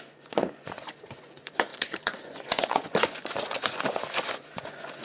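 Plastic shrink-wrap on a trading-card booster box crinkling and tearing as it is pulled off, in quick irregular crackles that are busiest through the middle.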